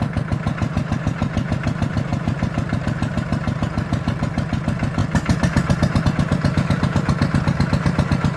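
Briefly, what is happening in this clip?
Single-cylinder ZT 155 diesel engine of a two-wheel walking tractor running steadily under load with an even, rapid firing beat, working in paddy mud.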